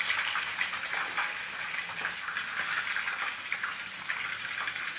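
Hot cooking oil in a wok sizzling steadily with a scatter of small crackling pops as crushed garlic deep-fries.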